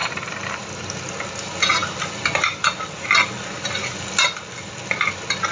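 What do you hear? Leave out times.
Metal ladle scraping and clinking against the bottom of a pressure cooker pot as shallots, garlic and lemongrass are stirred and sizzle in hot oil.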